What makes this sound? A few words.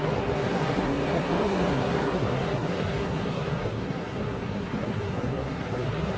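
waves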